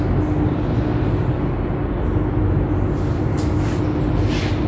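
Steady low machinery drone with a constant hum tone, and a couple of faint brief clicks near the end.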